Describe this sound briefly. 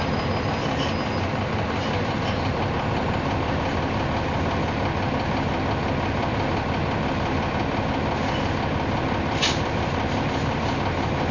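Cabin sound of a NABI 40-SFW transit bus, its Cummins ISL9 diesel engine running steadily.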